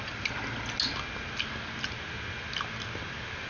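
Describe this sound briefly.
A quiet room with scattered faint clicks and mouth noises as whiskey is sipped and tasted.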